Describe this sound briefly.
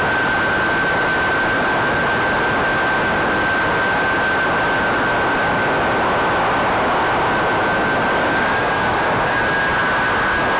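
Radio-controlled Canadair CL-415 model's motors and propellers, heard from the onboard camera in low flight.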